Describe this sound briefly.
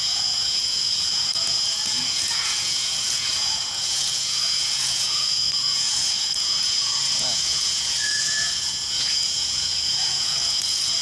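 Steady, high-pitched chorus of crickets and other insects, with scattered sharp clicks.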